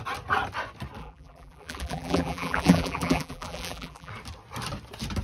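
Two dogs play-fighting, with irregular growls and rough vocal noises and the scuffle of paws on a wooden deck.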